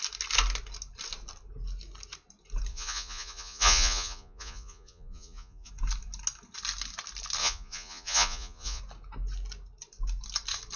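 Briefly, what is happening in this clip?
Foil trading-card pack wrappers crinkling and tearing as they are ripped open and handled, with the cards inside shuffled; irregular bursts of crackling with short pauses between them.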